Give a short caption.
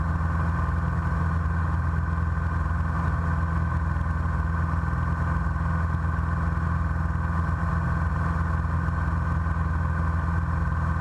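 Single-engine light aircraft's engine and propeller running steadily in flight, heard inside the cockpit.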